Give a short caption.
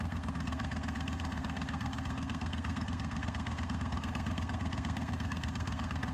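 2016 Yamaha Stryker 1300's V-twin engine idling steadily through a Freedom Performance Sharp Curve Radius aftermarket exhaust.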